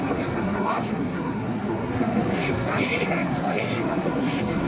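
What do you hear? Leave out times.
Engine and road noise of a moving vehicle heard from inside its cab: a steady, loud low drone while driving on a wet highway, with voices chattering faintly underneath.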